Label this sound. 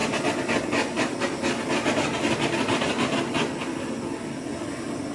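gas torch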